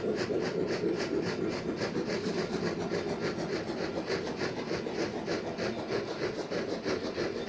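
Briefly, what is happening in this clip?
Polson Logging Co. 70 steam locomotive working hard.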